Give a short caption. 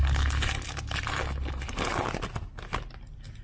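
A trading card pack's wrapper crinkling and tearing as it is ripped open by hand: a run of crackles.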